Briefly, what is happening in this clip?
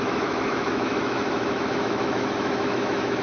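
Diesel engine running steadily at a constant idle, an even hum with no change in speed.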